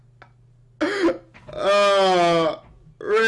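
A man's voice making long, drawn-out wordless vocal sounds: a short burst about a second in, a cry held for about a second, and a shorter one near the end.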